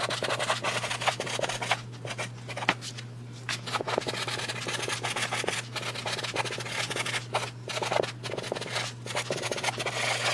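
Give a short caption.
Marker tip scratching across card stock as a note is handwritten, in short strokes with brief pauses between them, over a faint steady low hum.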